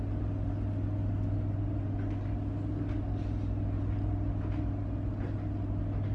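Steady low mechanical hum with a few faint taps.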